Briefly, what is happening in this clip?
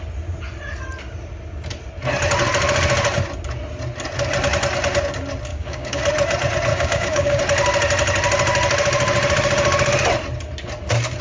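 Electric sewing machine stitching a half-inch seam across a folded fabric corner.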